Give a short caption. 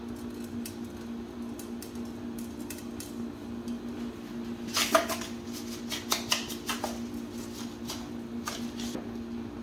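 A seasoning shaker shaken over a frying pan of chicken.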